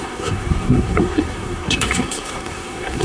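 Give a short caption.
A metal ladle stirring cow feet, bones and vegetables in a large metal stockpot, with irregular clinks and knocks of metal on metal now and then.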